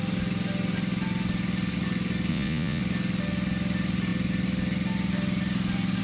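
Insulation removal vacuum running, drawing air through its hoses and an inline debris-separator box: a steady low drone over a constant hiss.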